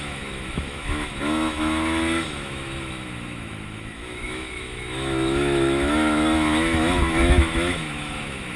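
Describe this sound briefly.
Small single-cylinder pit bike engine revving up and falling back over and over as it is ridden along a bumpy dirt trail.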